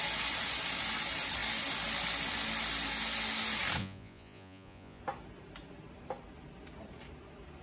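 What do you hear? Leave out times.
Power ratchet running the brake caliper bolts down on a Ford Super Duty front axle.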